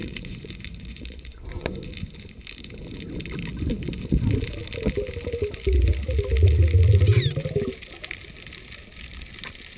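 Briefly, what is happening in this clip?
Underwater sound from a diving camera.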